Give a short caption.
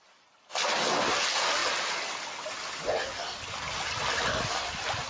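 A person jumps into a swimming pool.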